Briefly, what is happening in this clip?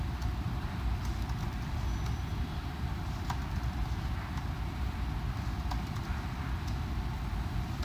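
Slow, irregular typing on a computer keyboard: scattered single key clicks over a steady low background hum.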